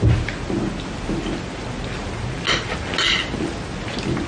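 Metal spoons clinking against plates of rice twice, a half-second apart, in an otherwise quiet stretch.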